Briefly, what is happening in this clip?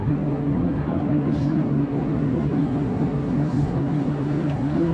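Steady low engine drone with several held tones, unchanging throughout, with a few faint clicks.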